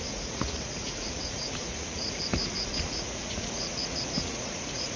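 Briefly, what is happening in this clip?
Forest insects chirring steadily.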